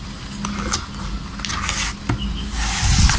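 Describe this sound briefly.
Small paperboard box being handled and opened.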